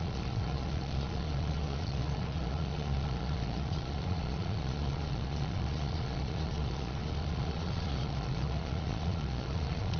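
A steady low mechanical hum, even and unchanging.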